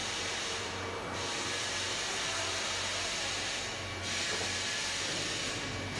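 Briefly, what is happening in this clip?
Steady mechanical running noise of a CNC beam-punching line for lorry chassis beams: a continuous low hum under an even hiss, with no distinct punch strokes standing out.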